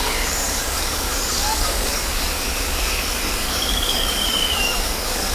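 Rainforest ambience: a steady background hiss with scattered bird whistles. A quick falling whistle comes right at the start, a short call about one and a half seconds in, and a long drawn-out whistle around three and a half to four and a half seconds in.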